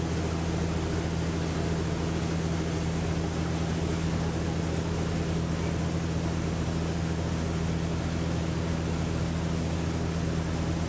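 River express boat's engine running steadily at cruising speed, a constant low drone with an even rushing hiss over it.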